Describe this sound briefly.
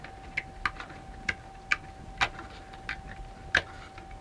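Irregular light clicks and snaps of rubber loom bands slipping off the clear plastic pegs of a Rainbow Loom as the woven piece is pulled free, with a faint steady tone underneath.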